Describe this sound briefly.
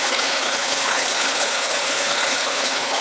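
Proforce 3125 portable generator's engine running at a steady, unchanging speed, its carburetor freshly cleaned.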